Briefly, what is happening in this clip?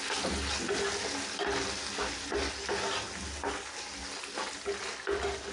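A spatula stirring and tossing macaroni with sauces in a pan on the stove, with repeated scrapes and knocks against the pan over a light sizzle.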